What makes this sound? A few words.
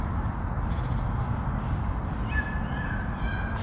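bird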